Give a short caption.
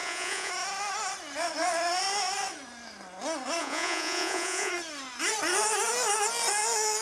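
Novarossi Beat5 nitro engine of a 1/8-scale Losi 8IGHT 3.0 off-road buggy at racing speed, its high-pitched whine rising and falling as the throttle is opened and closed through the corners.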